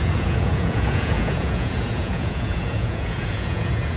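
Florida East Coast Railway freight train of double-stack container cars rolling past at speed, a steady, deep rumble of wheels on the rails.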